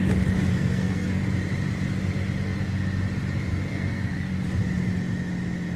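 Hawker Hurricane's Rolls-Royce Merlin V12 engine running at low power with a steady, even note as the fighter floats just above the runway in the landing flare.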